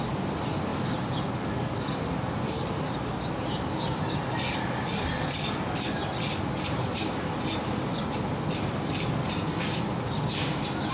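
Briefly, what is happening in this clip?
Metal tongs clicking and scraping against the steel grate of a charcoal grill as round scad are turned.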